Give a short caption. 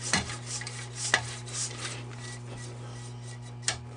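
Steel cleaning rod with a dry cloth patch on its jag being worked in a flintlock rifle's bore: the rod scrapes and clinks against the barrel in a run of rubbing strokes.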